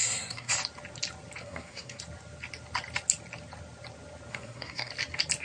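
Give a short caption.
Close-up eating sounds of a person biting and chewing saucy bone-in spicy cheese chicken, with small wet clicks.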